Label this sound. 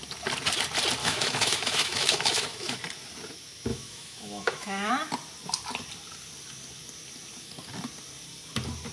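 water splashing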